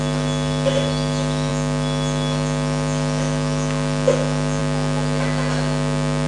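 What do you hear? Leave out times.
Steady electrical hum with many even overtones, unchanging throughout.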